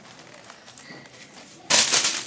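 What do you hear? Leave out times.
Clear plastic wrapping film crinkling and rustling as hands smooth it flat and fold it around a cardboard box, with a few sharp crackles.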